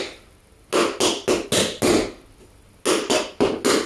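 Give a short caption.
Tap shoes striking a hard floor as the right foot dances a tap combination: quick, sharp taps in three short phrases.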